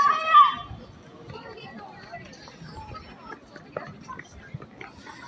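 A child's loud, high shout lasting under a second just after the start, with a shorter call near the end, over low scattered chatter of people around.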